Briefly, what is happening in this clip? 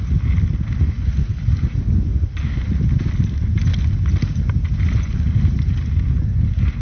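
Mountain bike descending fast on a dirt trail: heavy wind rumble on the camera's microphone, with tyre noise and scattered clicks and rattles from the bike over bumps.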